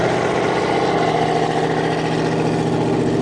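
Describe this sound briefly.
Supercharged V8 engine of a ski race boat running.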